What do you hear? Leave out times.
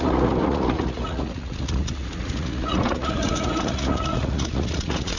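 Mountain bike descending a dirt trail: tyres rumbling over the ground and wind buffeting the microphone, with a few short squealing tones along the way.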